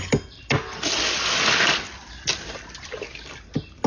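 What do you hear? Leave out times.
Cleavers chopping the pointed tips off small sea snail shells on a wooden board: irregular sharp chops and knocks. Loose shells clink and rattle as they are tossed into a plastic basin and scraped across the board, with a few longer rattling stretches.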